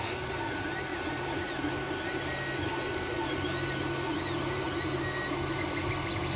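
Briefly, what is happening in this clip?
Creality Ender-3 3D printer printing: its stepper motors whir in quick rising and falling pitch glides as the print head moves back and forth, over the steady hum of its cooling fans.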